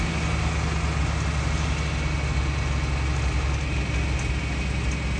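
Tractor engine running steadily as the tractor drives along a gravel road: a steady low hum under an even rush of road noise.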